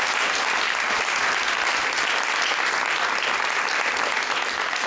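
Audience applauding: a full round of clapping that breaks out at once, holds steady and eases slightly near the end.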